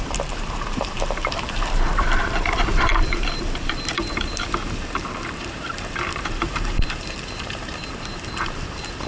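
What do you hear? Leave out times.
Underwater ambience heard through a speargun-mounted camera: faint crackling with scattered clicks and knocks.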